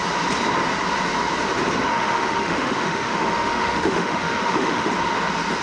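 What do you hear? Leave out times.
Kintetsu electric train running at speed through a tunnel, heard from inside the front car: a steady loud rush and rumble of wheels on rail.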